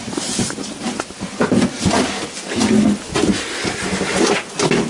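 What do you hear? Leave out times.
Irregular scuffs, knocks and rustling of people clambering through a narrow cave passage.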